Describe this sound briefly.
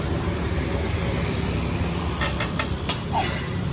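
Road traffic: a vehicle engine running with a steady low hum.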